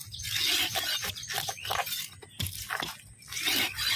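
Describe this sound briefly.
Heavy curved knife chopping and scraping mrigal and catla carp on a wooden chopping block. Single sharp chops alternate with quick runs of rapid scraping strokes.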